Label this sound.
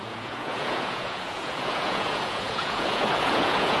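waves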